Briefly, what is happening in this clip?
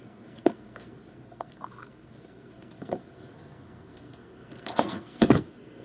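Handling noise as a foil-wrapped trading-card box is slit open with a utility knife and its stack of cards lifted out: scattered short clicks, scrapes and crinkles.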